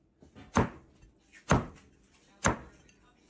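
Large kitchen knife chopping down through crackling-skinned roast pork belly onto a wooden cutting board: five sharp chops, about one a second.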